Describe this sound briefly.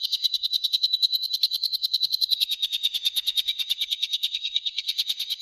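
Lovebird's long 'ngekek' chatter.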